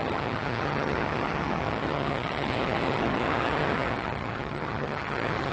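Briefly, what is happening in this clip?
Small sea waves lapping and washing up on a sandy shore.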